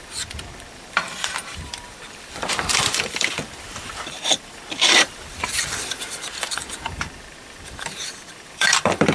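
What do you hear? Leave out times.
Metal mounting brackets and screws clinking and 2x4 wood pieces knocking and rubbing as they are handled on a workbench: scattered, irregular clicks, knocks and clinks.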